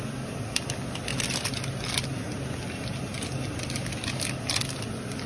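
Steady low hum of supermarket refrigerated display cases and air handling, with a few faint scattered clicks.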